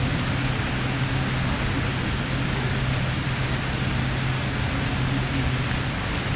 Ribniška ulica, Mestni park, Slovenia - corners for one minute
one minute for this corner: Ribniška ulica, Mestni park, pavilion